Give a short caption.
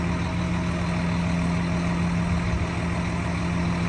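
Volvo FMX concrete mixer truck's diesel engine running steadily with the mixer drum turning, a constant low hum that does not change in speed.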